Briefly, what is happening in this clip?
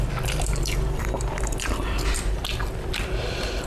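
Close-miked chewing of a mouthful of rice and curry eaten by hand, with wet mouth clicks and smacks.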